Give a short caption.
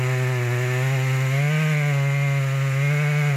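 Two-stroke chainsaw running at full throttle, cutting into the trunk of a lodgepole pine in a felling cut. The engine note sags and recovers several times as the bar loads up in the wood.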